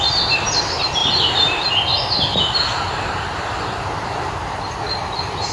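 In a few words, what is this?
songbird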